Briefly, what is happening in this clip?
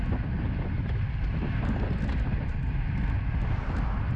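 Steady, loud wind rushing over the microphone of a bike-mounted action camera at about 40 km/h, with road-tyre noise underneath and scattered faint ticks.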